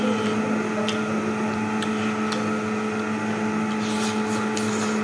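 A steady room hum with a low tone and a higher one held level, likely from a household appliance. Over it come a few faint clicks from fruit being eaten and handled.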